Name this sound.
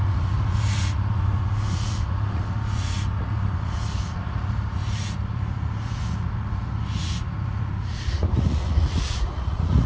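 diesel locomotive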